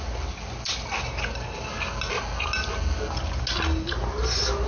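A man eating noodle soup from a ceramic bowl: sipping and chewing, with scattered small clicks of wooden chopsticks against the bowl.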